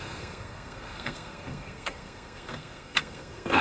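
A few faint, irregular metal clicks and ticks from a large hydraulic line fitting being worked into place by hand, then a short louder scrape near the end.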